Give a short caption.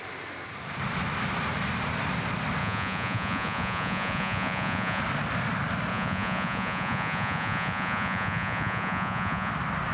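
Wide-body airliner's jet engines at takeoff power during the takeoff roll.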